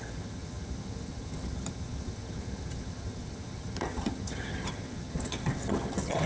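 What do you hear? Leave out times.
Hand-handling noise at a pickup's tailgate: scattered light clicks and taps.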